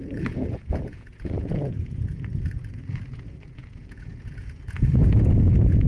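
Gravel crunching and rattling from movement down a gravel forest track, with scattered ticks. About five seconds in, a loud low rumble of wind buffeting the microphone takes over.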